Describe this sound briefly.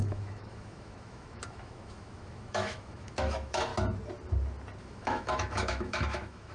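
Channel-lock pliers clanking and scraping against the steel hydraulic reservoir and filter while a filter is tightened inside the tank. Irregular metallic clinks come in small clusters.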